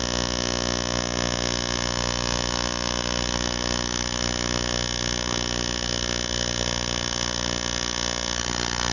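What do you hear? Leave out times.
AC TIG welding arc on thick aluminum plate, run at 210 amps, 60 Hz and 85% balance on straight argon.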